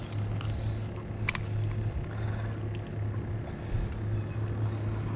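Steady low engine hum with a few light clicks over it.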